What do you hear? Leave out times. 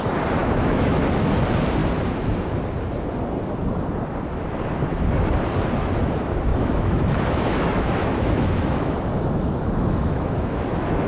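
Surf breaking on a beach.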